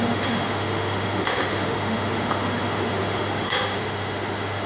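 A spoon stirring a puffed-rice mixture in a glass bowl. The spoon clinks sharply against the glass twice, about one and a half seconds in and again near four seconds, over a low steady hum.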